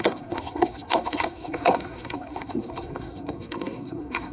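Irregular sharp clicks from a hand screwdriver turning a mounting screw through the floodlight's plastic base into the metal junction box, most of them in the first two seconds and fewer after.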